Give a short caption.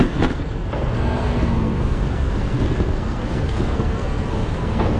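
Wind rushing on the microphone and tyre and road noise of a bicycle ridden on wet streets, with motor traffic passing. Short clicks and knocks come scattered throughout.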